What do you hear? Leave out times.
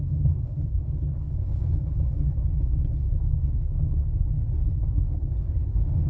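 Steady low rumble of a car driving along a paved road, heard from inside the car: engine and tyre noise.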